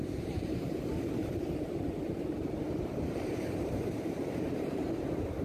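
Wind buffeting the microphone on an open surf beach: a steady, low rumbling noise.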